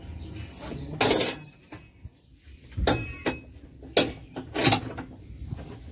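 A few sharp metallic clinks and knocks, with a longer clatter about a second in, as racing motorcycles and their tie-down straps are shifted and secured in a van.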